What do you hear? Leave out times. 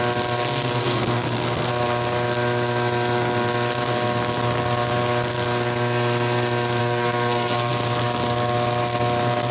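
Petrol brush cutter with a nylon-line trimmer head running at a steady speed, its line cutting through tall grass.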